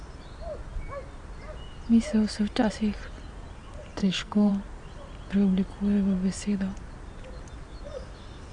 tree crown poems, Piramida - horror of first word, silence of last word